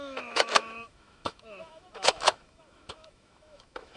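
Several sharp plastic clacks of spring-powered Nerf dart blasters firing, some in quick pairs. A person's voice calls out in the first second.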